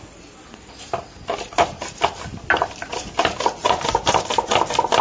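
A hand stone pushed back and forth over a flat grinding stone, stone scraping on stone through a gritty seed paste in quick strokes, several a second, starting about a second in.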